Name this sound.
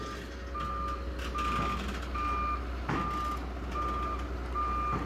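excavator alarm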